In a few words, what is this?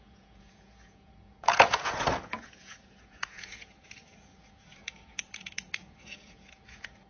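plastic packaging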